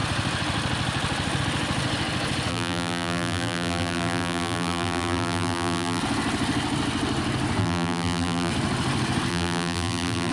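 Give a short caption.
Single-cylinder diesel engine of a two-wheel walking tractor (power tiller) running steadily under load, driving a rotary tiller through wet paddy mud.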